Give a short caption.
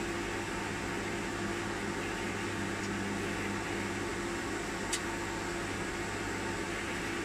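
Steady hum and air hiss of a powder-coating setup: the spray booth's extractor fan running while compressed air carries powder out of the electrostatic powder gun.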